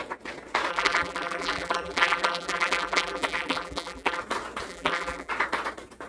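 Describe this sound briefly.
Audience applauding by hand-clapping.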